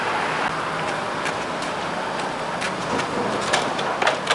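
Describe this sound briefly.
Wooden A-frame chalkboard menu signs knocking and scraping as they are unfolded and stood on the pavement.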